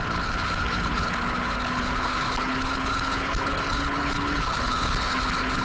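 Rally car engine heard from inside the cabin while driving a stage. Its pitch climbs slowly and dips about four and a half seconds in, with a steady high whine and loud road and wind noise over it.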